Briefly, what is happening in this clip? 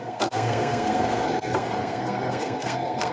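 A steel spoon stirring curry in a metal pan, with irregular clicks and scrapes of the spoon against the pan and a wet squish. A steady hum and whine runs underneath.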